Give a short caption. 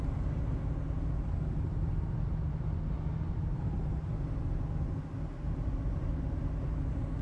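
Interior cabin noise of a 1996 Ford Thunderbird cruising at highway speed: a steady drone of engine, tyre and road rumble.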